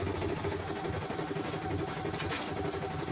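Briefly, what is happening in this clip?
CNY E900 computerised embroidery machine stitching a design, its needle running in a fast, even mechanical rhythm.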